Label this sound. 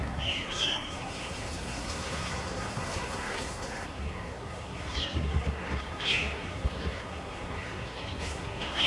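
rooster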